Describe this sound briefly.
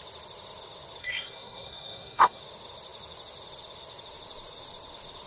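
Evening outdoor ambience: insects chirring steadily in high, even tones.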